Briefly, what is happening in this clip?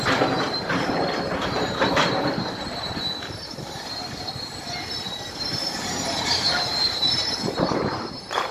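Large crawler bulldozer on the move, its steel tracks squealing and clanking over the running diesel engine. The high, wavering squeal goes on throughout, with scattered knocks.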